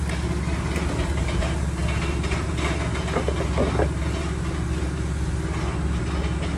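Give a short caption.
Steady low hum of an idling vehicle engine, with a few light taps and scrapes as a long-reach lockout tool works inside the truck's wedged-open door gap.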